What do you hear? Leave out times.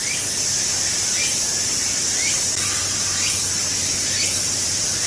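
Steady high-pitched insect chorus.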